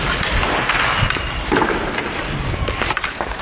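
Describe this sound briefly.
Ice hockey play heard up close: skates scraping over the ice, with a series of sharp clacks from sticks and puck scattered through.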